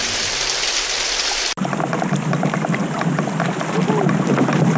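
A steady hiss for nearly two seconds, then it cuts off abruptly and gives way to small water splashes and trickles against a kayak's hull: a dense crackle of little ticks over a low steady rumble.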